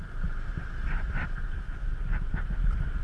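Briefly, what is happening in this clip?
Motor scooter running along a road, its engine and road rumble mixed with wind on the microphone.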